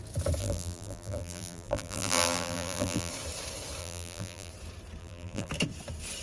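Milled rice handled in the stainless steel mesh basket of a home rice milling machine: scattered knocks and clicks of metal against metal and plastic, with a rushing hiss of rice grains sliding and pouring about two seconds in and again near the end.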